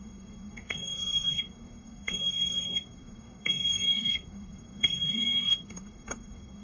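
Built-in beeper of an RKSB-104 'Radian' household dosimeter sounding four even, high-pitched beeps, each about two-thirds of a second long, spaced a little over a second apart. A single light click follows near the end.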